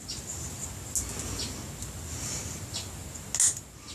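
A switchblade knife being handled, with a few faint clicks, then one sharp click about three and a half seconds in as the blade snaps open.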